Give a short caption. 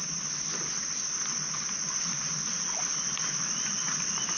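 Steady high-pitched insect chorus, a continuous cricket- or cicada-like drone from the surrounding tropical vegetation.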